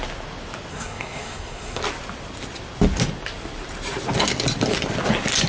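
Small wooden jigsaw puzzle pieces and board clicking and clattering as they are handled. There is a sharper knock about three seconds in, and a busier run of clicks near the end.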